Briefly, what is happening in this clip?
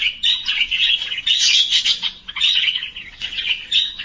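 Caged budgerigars chattering and warbling without a break, with many short, sharp chirps mixed in.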